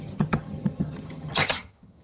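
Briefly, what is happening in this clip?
Pneumatic nail gun firing nails into pine boards again and again.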